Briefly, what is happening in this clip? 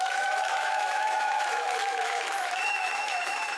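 Studio audience applauding a comedian's entrance.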